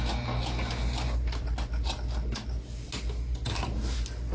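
Irregular light clicks and taps at a Juki sewing machine as hands work at the needle and presser foot, over a low steady hum.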